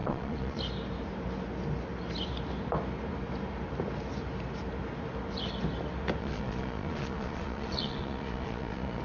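Light knocks and clicks of a rubber gasket and fitting parts being handled over metal bolt studs, two sharp ones near the start and about two and a half seconds in, over a steady outdoor background with a faint hum and short high chirps every couple of seconds.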